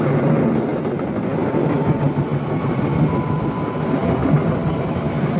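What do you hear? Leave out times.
Passenger coaches of a Kereta Api Indonesia train rolling past on the near track: steady, loud wheel-on-rail noise with no break.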